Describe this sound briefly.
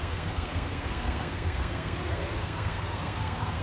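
Steady rush of flowing water from a stream in a tight, wet rock passage.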